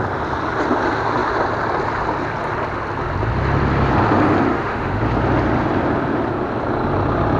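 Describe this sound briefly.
Four-wheel-drive vehicle's engine running under a steady rushing noise.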